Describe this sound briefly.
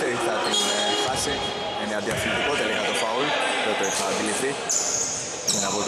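Basketball bouncing on a wooden court, with short sneaker squeaks and players' voices ringing around a large sports hall.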